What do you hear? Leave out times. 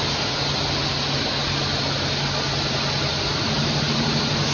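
Steady hum and hiss of a 3 kW fiber laser cutting machine running.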